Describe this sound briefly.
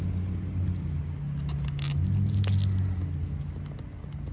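Screwdriver prying a stock reflector out of a motorcycle saddlebag's chrome bezel.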